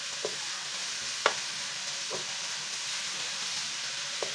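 Grated carrots sizzling steadily in hot oil in a metal pot while a wooden spatula stirs them, knocking against the pot four times, loudest about one and a half seconds in.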